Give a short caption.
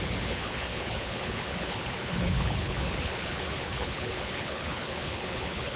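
Steady rain falling throughout.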